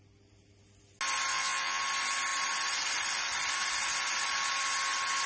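Wire cup brush on a power drill spinning against a rusty deck-lid standoff bracket clamped in a vice, scrubbing it clean. It starts abruptly about half a second in and runs steadily with a constant whine.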